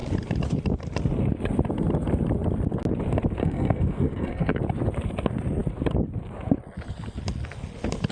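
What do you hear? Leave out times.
Mountain bike ridden fast down a rough trail: a continuous rumble and rattle of tyres and frame over the ground, full of small knocks and clatters, with wind buffeting the camera microphone.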